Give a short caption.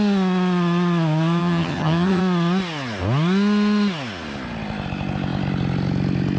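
Two-stroke chainsaw at full throttle cutting into a small tree's trunk for the face notch, its pitch dipping several times as the chain bites and bogs.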